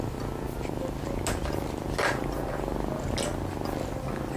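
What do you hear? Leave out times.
Domestic cat purring steadily, with a few soft clicks over it.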